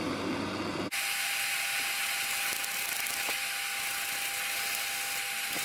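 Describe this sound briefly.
Small gas blowtorch flame hissing steadily while steel hinge plates are heated for brassing.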